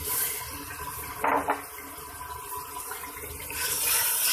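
Water poured from a jug into a pressure cooker pot of mutton and tomato masala, stirred with a wooden spatula. There is one sharp knock against the pot about one and a half seconds in, and the water noise swells again near the end.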